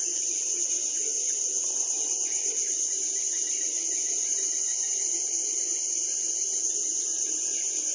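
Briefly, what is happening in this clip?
Steady high-pitched drone of an insect chorus in the mangroves, holding at one level throughout.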